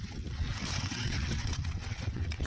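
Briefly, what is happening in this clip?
Wind buffeting the microphone: a steady low rumble with a hiss over it.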